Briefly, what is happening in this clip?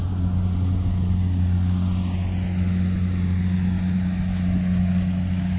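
An engine running steadily at a constant pitch, a continuous low drone.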